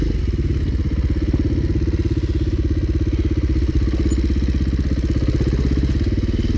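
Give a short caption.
Husqvarna four-stroke enduro dirt bike engine running steadily at low revs close to the rider.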